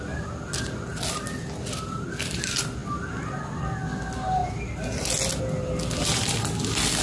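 Strands of blue plastic raffia rustling and scraping as they are twisted by hand and rubbed against the skin of a leg to lay up a spinning-top whip cord. It comes in several short rasps, loudest in the second half.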